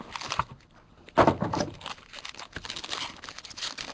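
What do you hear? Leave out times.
A trading-card box and its wrapping being torn open and handled: crinkling, tearing and rustling in irregular bursts.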